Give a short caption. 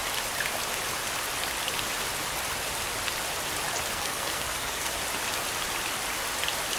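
Steady falling rain, an even hiss with scattered sharp drop ticks throughout.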